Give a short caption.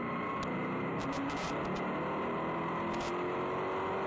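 Race car engine heard from inside the cockpit, running hard with its pitch rising and falling as it laps a dirt oval.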